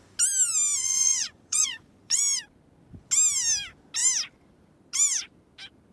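Desert rain frog giving seven high, squeaky calls in quick succession, each bending up and then falling in pitch; the first is the longest, about a second, and the last is short and faint.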